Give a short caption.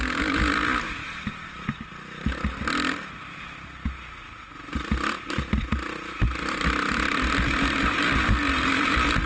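Suzuki RM-Z450 four-stroke single-cylinder motocross engine on the move, revving up and backing off in several long surges as the bike is ridden over a rough dirt track. It is heard through a helmet-mounted GoPro, with many low thumps mixed in.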